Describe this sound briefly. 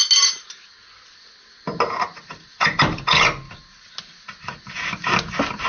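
TeraFlex SpeedBump bump stop being pushed and twisted by hand into a freshly cut metal jounce tube, scraping and rubbing against the tube where it catches at the top. It goes in several short irregular bouts with pauses between.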